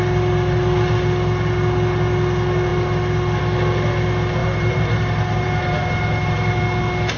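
Steady machine running with a loud low hum and a whine; the whine cuts off with a click just before the end, while the low hum carries on.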